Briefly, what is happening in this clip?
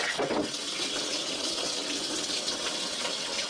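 Tap water running steadily into a stainless steel sink as a gutted chicken carcass is rinsed and handled under the stream.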